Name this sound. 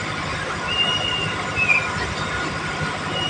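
freight train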